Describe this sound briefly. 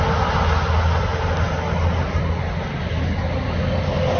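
A heavy diesel truck driving past on the road.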